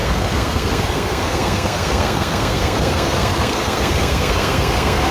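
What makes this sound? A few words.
stream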